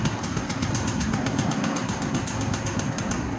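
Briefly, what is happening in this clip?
The replacement petrol engine on a 1963 Bolens Husky 600 lawn tractor runs fast and rough on old fuel and an old spark plug.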